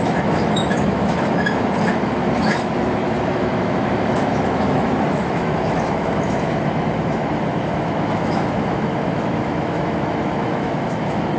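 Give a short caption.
Volvo B10M bus under way, heard from inside the passenger cabin: the mid-mounted six-cylinder diesel engine running with steady road noise.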